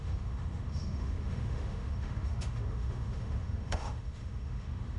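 Meat cleaver chopping through roast meat onto a wooden chopping block: a few separate chops, the loudest about three and a half seconds in, over a steady low rumble of street traffic.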